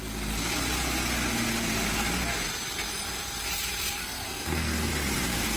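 Tata SE1613 tipper truck's diesel engine working hard as the loaded truck maneuvers. Its deep note eases off a little from about two and a half seconds in, then pulls hard and loud again near five seconds.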